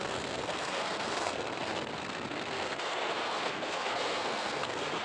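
Wind blowing hard across the microphone: a steady rushing noise.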